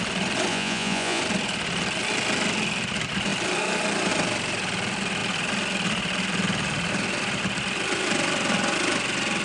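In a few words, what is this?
reciprocating saw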